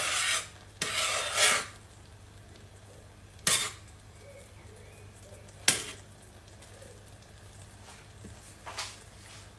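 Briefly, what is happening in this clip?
Metal spoon stirring chopped strawberries and sugar in a small stainless steel saucepan as the sugar melts into a compote, clinking and scraping against the pan.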